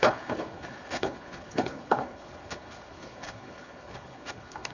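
A handful of light knocks and clicks as a small aluminium model four-stroke engine is handled and set down on a work mat, mostly in the first two seconds, with a couple of faint clicks near the end.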